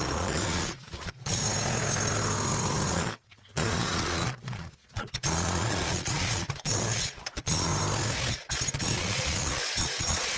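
Corded electric demolition hammer chiselling into a concrete bathroom floor, hammering in runs with brief stops between them, the longest stop about three and a half seconds in.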